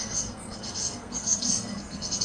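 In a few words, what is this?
bird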